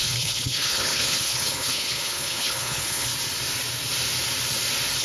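Thai sukiyaki sauce ladled into hot vegetable oil in a wok, sizzling with a loud, steady hiss that swells about half a second in as the sauce flashes to steam.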